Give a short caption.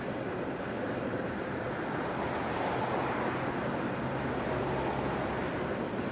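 Locomotive-hauled passenger coaches rolling across a railway bridge: a steady rumble of wheels on rails.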